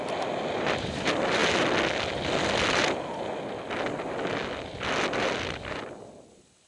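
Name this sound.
skis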